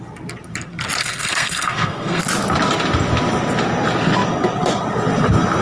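Keys jangling with a run of small metallic clicks about a second in, then another sharp click near the five-second mark. A faint steady high tone comes in partway through.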